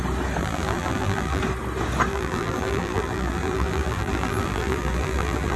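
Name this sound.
diesel engine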